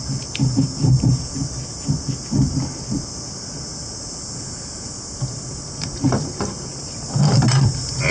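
Gloved hands twisting and pulling a heater hose off a bus heater's copper coolant pipe: soft knocks and scrapes, busier near the end, over a steady high-pitched chirring.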